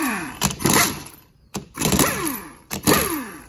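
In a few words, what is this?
transmission pump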